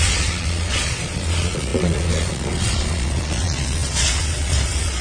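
Curry mixture sizzling in a steel frying pan over a wood fire, with repeated scrapes of a wooden spoon stirring it about once a second.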